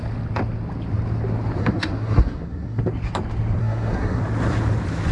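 Boat engine running with a steady low hum, with a few short sharp clicks and knocks from handling gear on deck.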